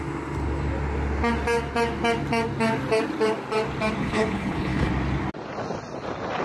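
Heavy truck passing with its engine running low, while a horn plays a quick tune of short notes at changing pitches for about three seconds. About five seconds in, the sound cuts to wind on the microphone.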